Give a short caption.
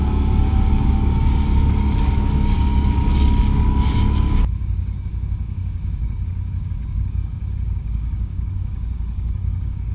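Quad bike (ATV) engine running under way on a paved road, heard from the rider's own machine.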